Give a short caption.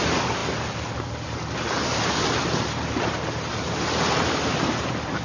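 Waves washing with wind buffeting the microphone.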